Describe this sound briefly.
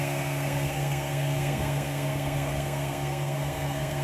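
Small boat's outboard motor running steadily at constant speed, pushing the boat along. Its pitch holds even throughout.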